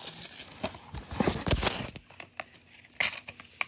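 Handling noise: rustling and clicks of objects being moved by hand. There is a heavy thump with rustling about halfway through and a single sharp click about three seconds in.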